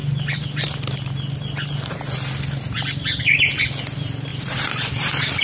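Fingers scraping and digging in loose, root-laced garden soil, with short bird chirps in the background.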